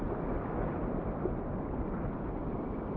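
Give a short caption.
Steady rushing noise of wind on the microphone mixed with waves washing over a shallow rocky reef.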